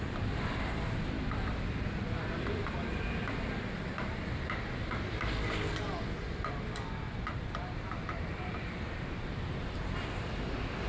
Sanchong, New Taipei city - Corner
Sanzhong District, New Taipei City, Taiwan